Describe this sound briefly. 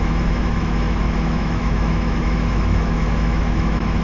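A steady low droning hum with a layer of hiss, unchanging throughout, with many steady tones stacked over a strong low rumble.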